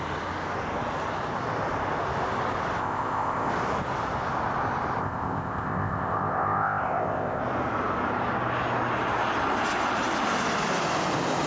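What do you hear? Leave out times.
Twin-engine jet airliner on final approach passing low overhead with its landing gear down.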